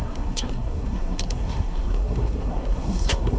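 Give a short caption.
Car driving, heard from inside the cabin: a steady low rumble of engine and road noise.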